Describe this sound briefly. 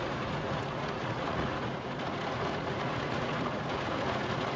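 Steady rain during a thunderstorm, heard through a partly closed roof window.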